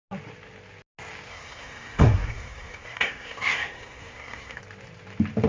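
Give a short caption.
Fried rice sizzling in a large wok while a metal spatula stirs it, scraping and knocking against the pan several times.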